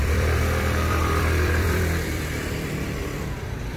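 A motor vehicle's engine passing close by on a city street: a low, steady drone that is loudest for about two seconds and then fades into the traffic noise.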